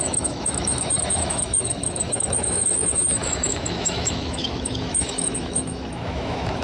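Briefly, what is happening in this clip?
HO-scale model train running along the track, a steady rolling rumble with faint rail clicks.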